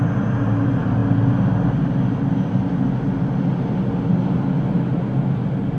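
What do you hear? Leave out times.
Military helicopters flying overhead.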